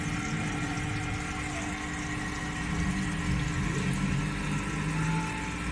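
Steady hum of a running motor, with several constant tones over a low rumble and no change in pace.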